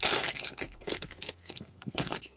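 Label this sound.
foil wrapper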